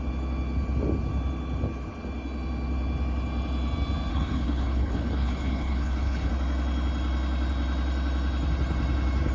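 2012 Freightliner M2 rollback tow truck's Cummins diesel running steadily with the hydraulics engaged, a steady whine from the hydraulic system over the engine hum as the flatbed is worked, operating smoothly. The whine steps slightly down in pitch about four and a half seconds in.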